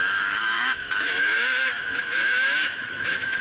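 Two-stroke enduro dirt bike engine running close to the microphone on a trail ride, its revs rising and falling repeatedly with the throttle in the middle of the clip.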